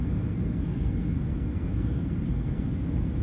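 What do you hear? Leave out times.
Jet airliner cabin noise: the underwing turbofan engine and rushing air give a steady low rumble, with a faint steady hum running through it.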